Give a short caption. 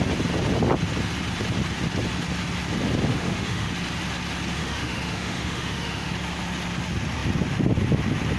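8070 rice combine harvester running steadily with a steady hum while it unloads grain through its auger into a lorry.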